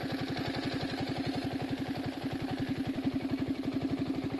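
Mini bike's small engine idling steadily, a fast, even putter that neither revs up nor drops.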